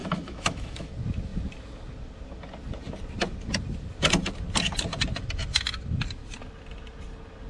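Irregular metallic clicks and clinks of a hand tool and screws as a screw is undone on a truck's lamp housing, the busiest run about four and a half seconds in, over a steady low rumble.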